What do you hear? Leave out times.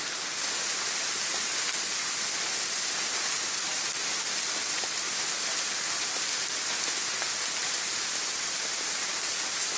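Soft, steady rain: an even hiss of many small drops, with the odd single drop tick standing out now and then.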